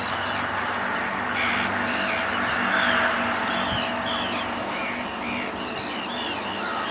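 Birds calling in quick series of short, arched cries, starting about two seconds in and continuing, over a steady background hiss.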